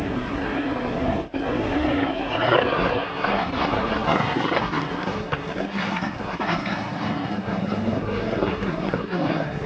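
Saab B17A's Pratt & Whitney Twin Wasp radial engine and propeller running as the plane flies past overhead; the pitch falls about one and a half to two and a half seconds in and then holds steady and lower. The sound cuts off suddenly at the end.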